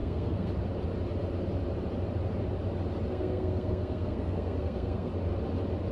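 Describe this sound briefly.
Inside a Metra commuter coach running at speed: a steady rumble of wheels on track and car body noise.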